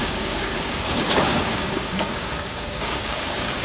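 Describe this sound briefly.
Truck-mounted Everdigm 56-metre concrete pump running as it pumps concrete up the boom.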